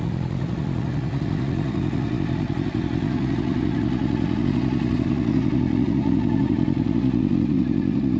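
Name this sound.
motorcycle engine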